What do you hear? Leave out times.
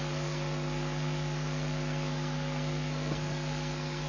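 Steady electrical mains hum with faint hiss, with a couple of tiny clicks.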